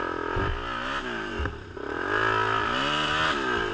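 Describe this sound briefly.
Enduro motorcycle being ridden over rough trail, its engine pitch rising and falling again and again as the throttle opens and closes.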